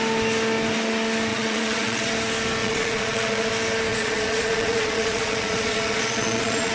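Hydraulic cardboard baler's electric motor and hydraulic pump running, a steady machine hum with a constant whine over an even hiss.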